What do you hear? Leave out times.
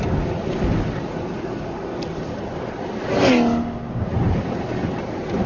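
Car road and wind noise while driving: a steady, loud, low rumble from tyres and airflow.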